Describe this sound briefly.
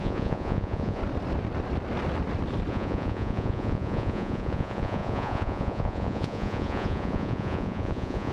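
Go-kart engine running at speed under heavy wind buffeting on an onboard camera's microphone, with a few brief rising sweeps as the kart accelerates.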